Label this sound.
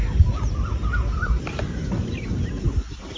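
outdoor ambience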